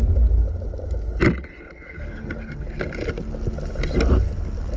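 Underwater rumble of water moving past a diver's camera, with scattered clicks and knocks. About one and a half seconds in comes one sharp, loud snap as a rubber-band speargun fires at a reef fish.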